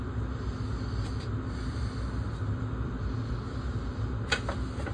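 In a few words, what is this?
rumble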